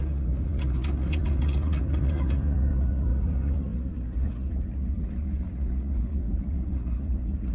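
Sailing yacht's inboard engine running, a steady low hum, with a few sharp clicks in the first couple of seconds. About four seconds in, the steady hum gives way to an uneven, pulsing rumble.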